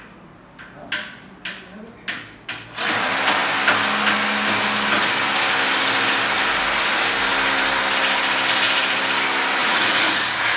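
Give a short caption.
Electric drill running at steady speed, drilling at an aluminium window frame set in a concrete wall, in two long runs.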